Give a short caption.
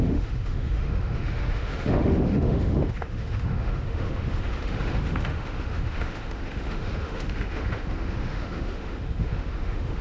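Heavy wind buffeting on a GoPro Hero10 Black's microphone while riding along a bumpy dirt road. It is a steady rumble.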